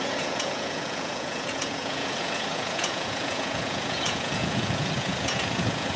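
Electric E-class tram running away along its track, a steady rumble that fades, then swells a little in the low end near the end. A sharp tick repeats about every second and a quarter over it.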